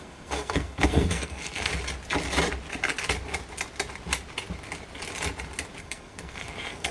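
Stiff abrasive sanding belts being handled on a workbench: irregular light clicks, taps and rustles.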